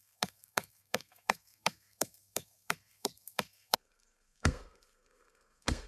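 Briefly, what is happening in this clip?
Axe chopping into wood, sharp single blows.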